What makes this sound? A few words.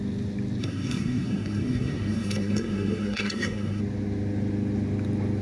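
spoon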